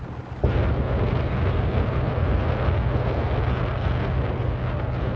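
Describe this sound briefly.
Boat motor running with a steady low hum under wind rushing over the microphone.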